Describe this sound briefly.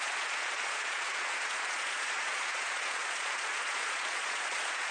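A large audience applauding steadily, a dense, even wash of clapping.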